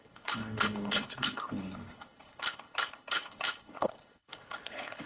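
YAG laser firing in quick volleys of sharp clicks, four shots each, about three a second: two volleys about two seconds apart. These are cleanup shots at the leftover fragments of a vitreous floater.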